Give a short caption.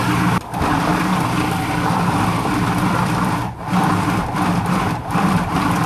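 Cuisinart Prep 11 Plus food processor motor running steadily, its blade mixing beer pizza dough until the dough forms a ball and pulls away from the bowl's sides.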